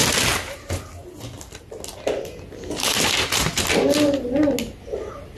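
Thin Bible pages being leafed through and turned, rustling in two bursts with small paper ticks between. A brief murmur of a voice comes about four seconds in.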